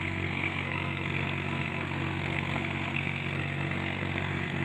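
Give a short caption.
John Deere 5105 tractor's three-cylinder diesel engine running steadily while working a rotavator, heard from the driver's seat.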